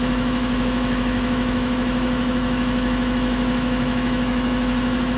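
A motor running steadily with a constant hum and a fast, even pulse.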